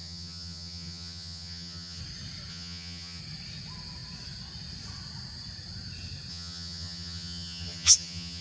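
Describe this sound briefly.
Steady insect drone, crickets or similar.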